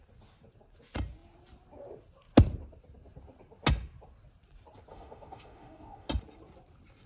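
A long iron bar driven down into the ground by hand, four heavy thuds at uneven intervals, the second one the loudest.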